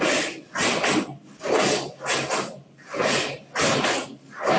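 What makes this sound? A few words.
breathing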